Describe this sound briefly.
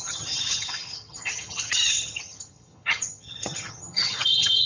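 Baby macaque giving a run of short, high-pitched squealing cries.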